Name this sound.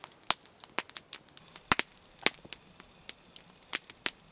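log fire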